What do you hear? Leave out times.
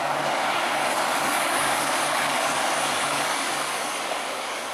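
Diesel railbus passing by on the line.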